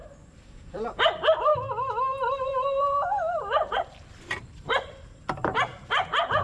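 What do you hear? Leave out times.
A dog whining in three long, wavering howls.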